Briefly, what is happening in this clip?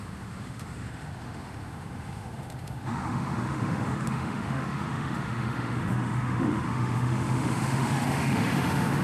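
Cars and pickups driving past on a multi-lane street, with engine and tyre noise.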